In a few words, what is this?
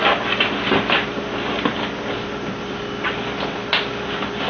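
cardboard box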